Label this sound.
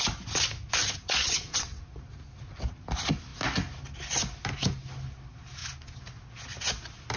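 playing cards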